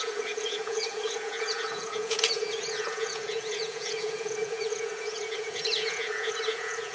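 Trackside ambience of insects and birds: a steady insect-like buzzing drone with many short bird chirps over it, and one sharp click about two seconds in.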